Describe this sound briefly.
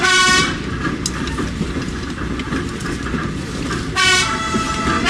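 Diesel railcar running along the track from the cab, with steady rolling and engine noise.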